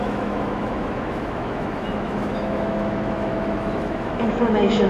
A train is arriving. But not very many people are leaving the train. An anouncement just stops without telling when the train to Neuwied is leaving, kind of significant for the situation. Perhaps there is no 'Abfahrt'... Later the sound for the anouncement is repeted twice, to reassure the listeners? The microphone walks back to the platform that connects all platforms. It is a little bit more busy. A lot of anouncements for other trains are made. There are a lot of suitcases, but different from the days before Corona you can count them. Another train is arriving. Some people are leaving, again a lot of trolleys. Some passengers are arguing. An anouncement anounces a train to Darmstadt, on the other track a train to Berlin is anounced by text, but the text vanishes and the train to Berlin on track 12 becomes the train to Darmstadt formerly on track 13. Nearly nobody is boarding. At least the train from Wächtersback is arriving.